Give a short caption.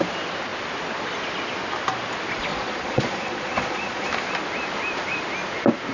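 A bird singing short, rapid trilled phrases several times over a steady outdoor background hiss, with scattered small clicks of tableware.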